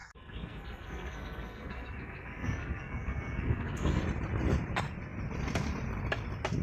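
Kolecer, a wooden wind propeller on a tall bamboo pole, spinning fast in strong wind with a loud rumbling whir over the rush of the wind. It grows louder about two and a half seconds in.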